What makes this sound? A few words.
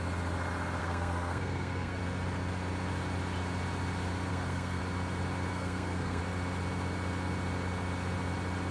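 truck engine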